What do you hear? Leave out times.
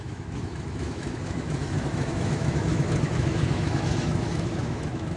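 Metre-gauge diesel locomotive passing close at slow speed.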